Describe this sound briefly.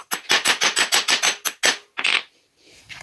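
Hammer peening cold solid rivets on steel, sped up to double speed.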